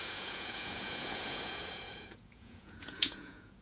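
Breath blown through a plastic drinking straw onto wet acrylic paint to spread it into poppy petals: a steady airy hiss that fades out a little over two seconds in, followed by a single short click.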